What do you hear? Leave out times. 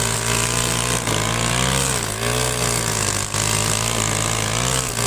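Stihl FS130 brush cutter's 4-MIX engine running at high revs while its 2.7 mm twisted-square nylon line cuts thick grass growing over old hay.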